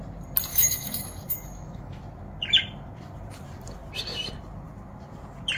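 Pet budgerigars calling: a loud, harsh call lasting about a second near the start, then three short chirps spaced over the next few seconds, over steady low background noise.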